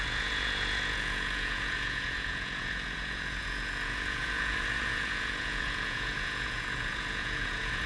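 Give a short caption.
Paramotor engine and propeller running steadily in flight.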